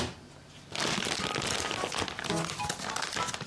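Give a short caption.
Zip-top plastic bag crinkling loudly as gloved hands open it and pull out a block of raw meat.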